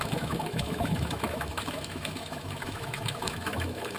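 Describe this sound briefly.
Scuba regulator breathing heard underwater.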